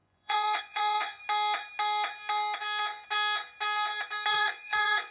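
Federal Signal Vibratone fire alarm horn sounding after a manual pull station has been pulled. It gives a loud, buzzy, pulsing tone, on and off about twice a second, starting about half a second in and stopping just before the end. A couple of low thumps come near the end.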